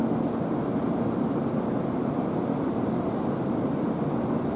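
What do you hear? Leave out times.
Electric trains moving through a station.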